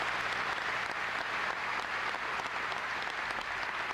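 Large audience applauding steadily: the dense patter of many hands clapping.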